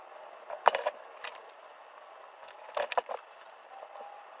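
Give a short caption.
A few light, sharp clicks and taps of small metal parts as a circuit board and its pin headers are handled and hand-soldered with a soldering iron, in two short clusters.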